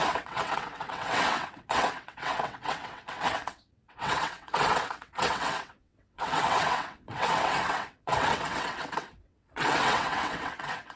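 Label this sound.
LEGO bricks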